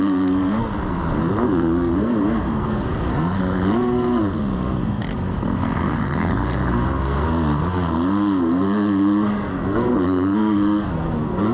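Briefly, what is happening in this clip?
Motocross bike engine revving hard and backing off over and over.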